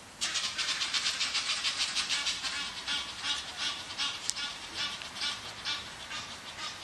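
Egyptian geese giving a rapid run of harsh, raspy honks during a squabble. The run starts suddenly and is loudest at first, then fades over several seconds.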